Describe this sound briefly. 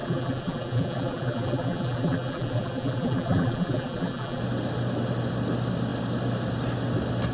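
Steady low hum over an even hiss, the constant background drone of the room.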